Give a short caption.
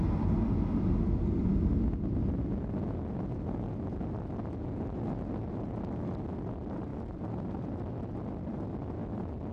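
Jet engines of a Boeing 737 heard inside the cabin over the wing as the airliner lines up and starts its takeoff roll: a steady rumble.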